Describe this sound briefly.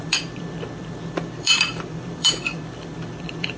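A metal spoon clinks against a china plate: a few sharp clinks.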